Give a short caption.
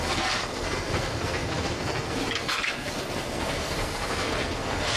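Footplate noise of steam locomotive 5910 running under way, with occasional short knocks.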